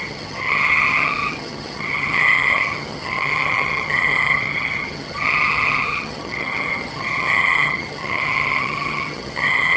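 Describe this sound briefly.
A chorus of frogs calling.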